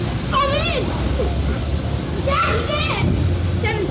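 Children shouting during play, two high-pitched wavering yells with no clear words: one about a second in, another near the three-second mark.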